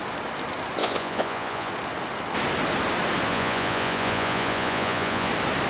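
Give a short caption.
Rushing white-water river rapids, a steady, unbroken roar of water.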